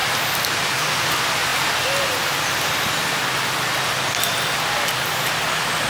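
Steady outdoor background noise, with a faint short call about two seconds in and a single sharp click a little past the middle.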